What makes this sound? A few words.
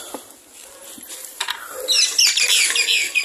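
bird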